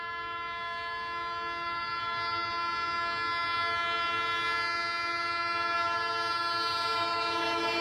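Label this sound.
train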